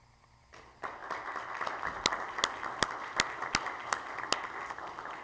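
A congregation applauding, starting abruptly about half a second in. One nearby person's claps stand out, sharp and evenly paced at two to three a second.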